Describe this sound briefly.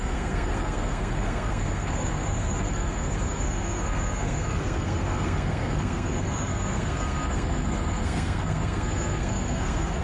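Parked fire apparatus engines running at idle.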